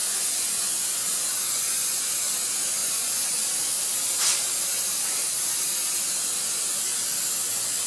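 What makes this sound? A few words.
aerosol spray can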